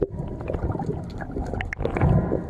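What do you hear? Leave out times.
Seawater sloshing, gurgling and splashing around a spearfisher during a dive, uneven in loudness with sharp splashes among the gurgles.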